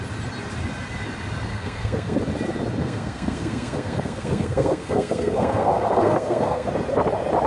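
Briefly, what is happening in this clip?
Double-stack intermodal freight train rolling past: a steady rumble of wheels on rail.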